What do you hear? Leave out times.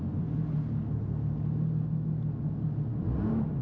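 Jet ski engine running at low speed.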